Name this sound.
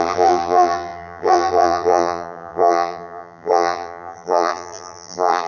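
dog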